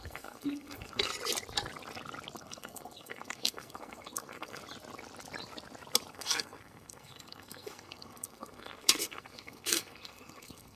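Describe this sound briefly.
Metal ladle scraping and clinking against a metal cooking pot and a serving bowl as curry is ladled out, with a little liquid pouring.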